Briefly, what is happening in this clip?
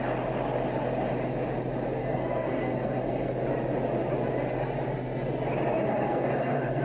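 A man's held sung note.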